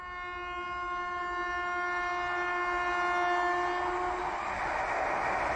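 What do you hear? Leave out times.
Renfe electric locomotive running light through a station.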